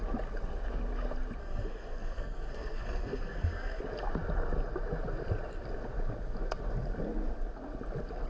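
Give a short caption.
Underwater water noise: steady gurgling and rushing of water over the camera, with scattered sharp clicks.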